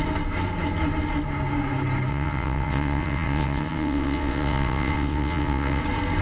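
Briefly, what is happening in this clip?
Peugeot 208 R2 rally car's 1.6-litre four-cylinder engine driven hard, heard from inside the stripped cabin: revving high and loud, its pitch climbing and dropping again and again as it shifts gears, over steady road and tyre noise.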